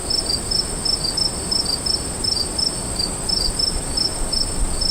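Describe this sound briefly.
Crickets chirping.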